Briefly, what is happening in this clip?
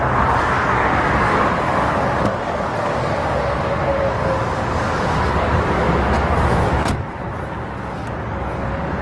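Steady motorway traffic.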